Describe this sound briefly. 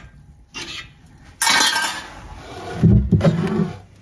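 Metal clinks and clanks at a wood-burning stove being tended to get its dying fire going again: a few light knocks.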